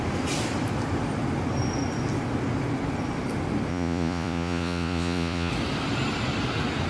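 Steady rumble of city road traffic, engines and tyres blending into a constant hum.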